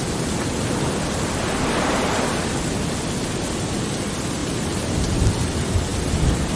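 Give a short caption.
Thunderstorm.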